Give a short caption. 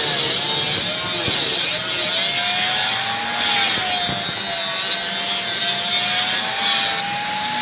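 Angle grinder mounted in a chop-saw stand cutting through rectangular steel tube with an abrasive cutoff disc.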